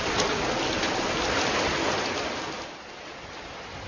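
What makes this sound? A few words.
rain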